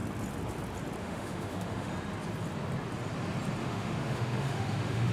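Road traffic noise from buses and cars: a steady hum with a low engine rumble that grows louder near the end.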